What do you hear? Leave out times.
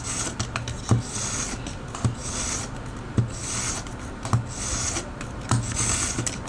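Knife blade drawn over and over through a Gerber diamond and ceramic pocket knife sharpener.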